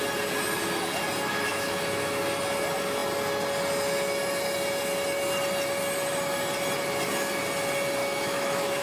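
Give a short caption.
CNC spindle with an end mill cutting into a white stone workpiece under water coolant: a steady grinding hiss.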